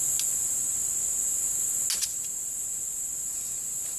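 Flintlock rifle's lock falling: two sharp clicks close together about two seconds in as the flint strikes the frizzen and the pan flashes, with no shot following, because the ball and patch were loaded without powder (a dry ball). Crickets chirp steadily throughout.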